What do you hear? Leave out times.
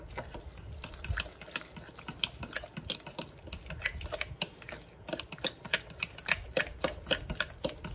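Metal spoon stirring thick cornbread batter in a glass mixing bowl: a rapid run of clicks and scrapes of the spoon against the glass.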